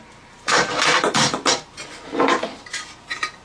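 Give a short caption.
A small battery spot welder fires on a nickel strip tab.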